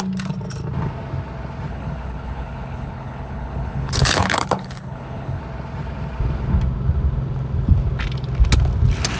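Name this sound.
tambourine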